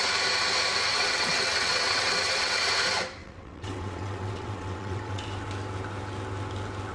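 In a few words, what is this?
espresso machine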